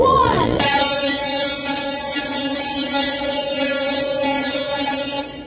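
Tesla coil firing: a loud, harsh buzz at one steady pitch that starts about a second in, holds for about four and a half seconds and cuts off suddenly.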